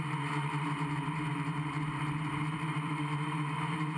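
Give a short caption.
Gaui 500X quadcopter's four electric motors and propellers running steadily, heard from a camera mounted on the frame.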